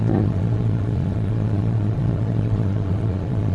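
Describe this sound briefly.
A steady, loud low hum, as of a motor or fan running.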